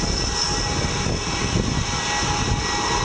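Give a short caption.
Vickers VC10 jetliner's rear-mounted Rolls-Royce Conway jet engines running steadily as it taxis: a loud, even jet whine made of several held high tones over a rumble.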